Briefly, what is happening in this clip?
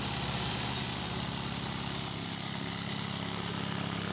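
Compact diesel tractor engines running steadily under load, driving rotary tillers through dry, cloddy soil.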